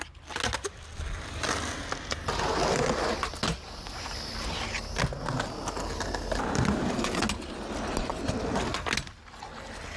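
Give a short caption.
Skateboard wheels rolling over rough concrete, broken by many sharp clacks and knocks as the board pops, lands and strikes the concrete during repeated trick attempts.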